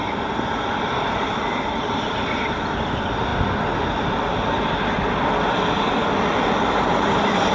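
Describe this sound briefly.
Eurocopter BK117 twin-turbine helicopter running on the pad with its main rotor turning: a steady rush of rotor and turbine noise.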